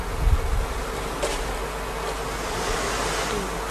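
A steady low hum with a faint buzzing tone over an even hiss of room noise, with a few low thumps in the first half second.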